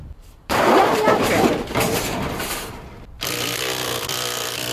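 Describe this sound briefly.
Cordless DeWalt drill with a lug-nut socket running lug nuts on a car wheel.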